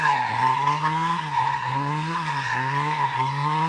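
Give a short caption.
Tires squealing steadily under wheelspin from a Honda S2000.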